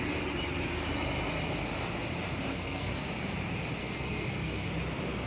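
LPG tanker trucks driving past on the road: steady, loud diesel engine and tyre noise of heavy traffic.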